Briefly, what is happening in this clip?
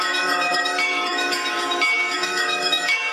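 Orthodox church bells ringing together in a continuous, loud festive peal, many bells of different pitches overlapping without a pause.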